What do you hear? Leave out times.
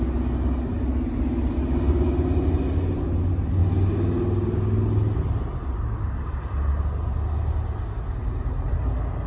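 Cars driving past on a street, engines and tyres running steadily.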